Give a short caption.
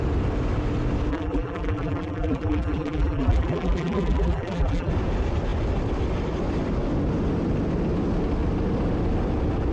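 Rental racing kart's engine running at racing speed, its pitch climbing and dropping several times as the revs rise and fall, under a loud, steady rushing noise.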